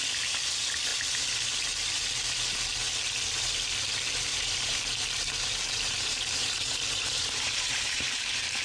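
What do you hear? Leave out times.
A large sea bream frying in very hot oil.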